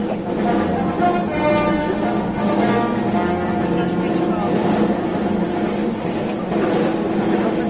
Prague Castle, Changing of the guard
standing by the gate during the ceremony.